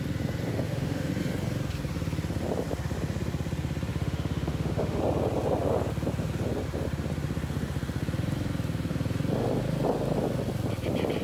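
Small motorcycle engines running steadily while riding in a group, heard from on board one of the bikes, with a few louder noisy swells partway through.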